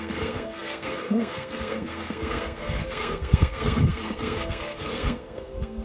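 Rapid, rhythmic scraping strokes, several a second, that stop abruptly about five seconds in.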